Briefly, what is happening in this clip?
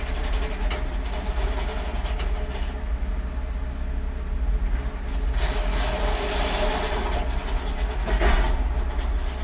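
Log loader's diesel engine running at a logging landing: a steady low rumble.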